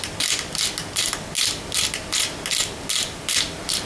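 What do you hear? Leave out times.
Pepper mill grinding black pepper.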